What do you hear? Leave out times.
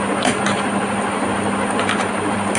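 Metal fork clinking and scraping on a ceramic plate while twirling noodles: about ten sharp, irregular clicks over a steady background hiss with a faint hum.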